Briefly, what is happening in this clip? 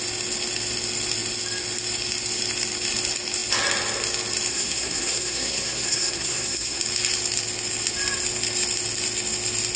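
Flux-cored arc welding on a vertical butt joint: the welding arc crackling steadily with spatter as the bead is run up the groove.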